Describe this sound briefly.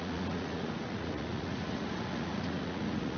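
Passenger ferry under way, heard from its open deck: a steady engine drone under the rush of wake water and wind, loud and unchanging.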